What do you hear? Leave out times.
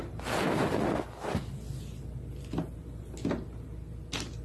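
A small dog pawing and scratching at a snack canister: a run of short scrapes and knocks.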